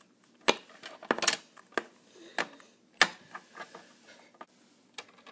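Small plastic toy figure being handled against a plastic playset: a string of irregular sharp clicks and taps, about half a dozen, with quiet between.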